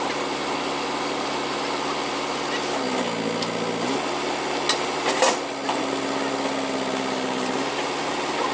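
Truck engine idling steadily, its note shifting twice for a second or so. A sharp knock about five and a half seconds in, with a smaller one just before it.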